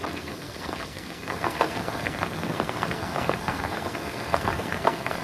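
Chicken wings deep-frying in a pan of hot oil: a faint, steady bubbling crackle made of many small scattered pops.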